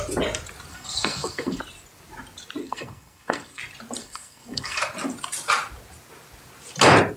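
Scattered shuffling, footsteps and small knocks of people moving about a wood-panelled courtroom as the bench empties, with one louder thump near the end.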